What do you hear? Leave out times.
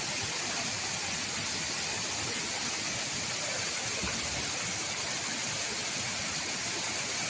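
Waterfall pouring into a rock plunge pool: a steady rush of falling water, brightest in the hiss.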